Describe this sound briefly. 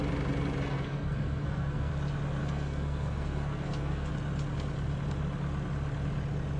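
Diesel engines of a Leyland 262 tractor and a Komatsu PC16 mini excavator running steadily at idle.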